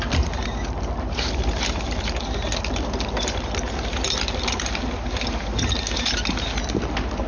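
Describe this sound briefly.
Junk from an emptied shrimp net clattering onto a wooden boat deck: two loud crashes.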